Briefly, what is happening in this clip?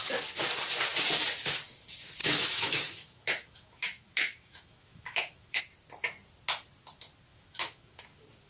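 A spoon and silicone spatula working thick custard cream: scattered clinks and taps against a metal pot and a glass baking dish, with several longer stretches of scraping as the cream is scooped and spread over the biscuits.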